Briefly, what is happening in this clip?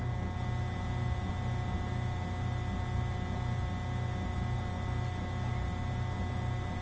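Steady electrical mains hum in the recording.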